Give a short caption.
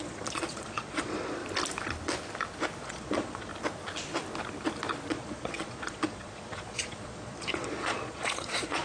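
A person biting and chewing crunchy food, a steady run of irregular short crunches.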